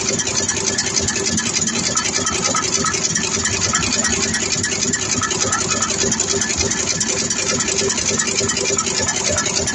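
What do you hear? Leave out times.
Automatic radial LED insertion machine running, a constant mechanical hum with fast, even clatter as the head inserts LEDs into round circuit boards.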